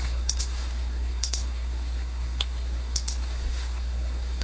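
Computer mouse clicking: a few sharp clicks, mostly in quick pairs, as lines are drawn on a charting program. A steady low hum runs underneath.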